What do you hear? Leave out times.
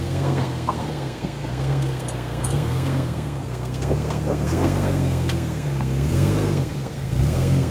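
Nissan Xterra's V6 engine pulling the SUV up a rutted dirt trail in two-wheel drive with the rear e-locker engaged. It grows steadily louder as it approaches.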